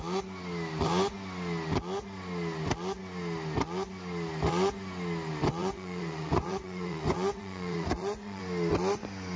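Car engine blipped over and over in quick revs, roughly one to two a second, each rev punctuated by a sharp exhaust pop. It is running a flame tune at a 13.03:1 air-fuel ratio, revving up and dropping back to shoot flames from the exhaust.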